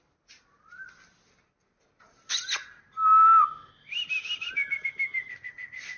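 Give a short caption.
High whistled calls.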